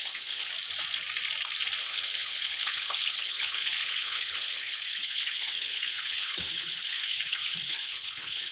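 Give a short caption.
Pieces of fish frying in hot oil in a pan: a steady sizzle with fine crackling and the odd soft pop.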